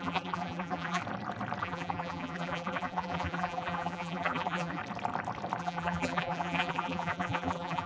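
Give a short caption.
Pot of miso soup bubbling on the stove: a dense, steady crackle of many small pops from the simmering broth.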